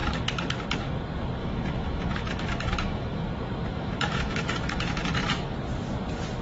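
Computer keyboard's F2 key tapped repeatedly in three quick, faint bursts of clicks while the PC boots, to get into the BIOS setup.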